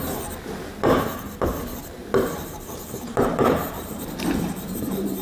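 Stylus writing on the glass screen of an interactive display board: a handful of sharp, irregularly spaced taps with faint scratching between them.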